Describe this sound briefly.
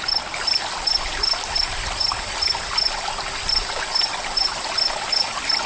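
Running water of a shallow forest stream, with insects calling over it.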